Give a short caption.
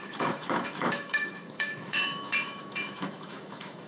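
Stainless steel dog bowls clinking and ringing as two dogs eat from them.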